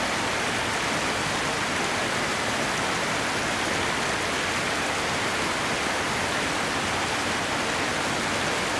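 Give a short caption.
Small stream flowing over a shallow stony riffle: a steady, even rush of water.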